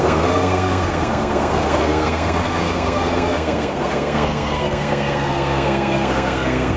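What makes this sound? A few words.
quad bike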